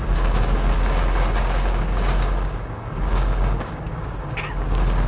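Two vans, an LDV panel van driving close behind a small van, passing on the road with engine and tyre noise over a heavy low rumble.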